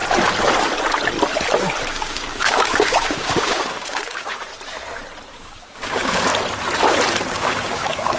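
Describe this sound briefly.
River water running over rocks, a steady rushing.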